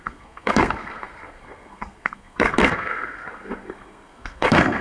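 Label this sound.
fireworks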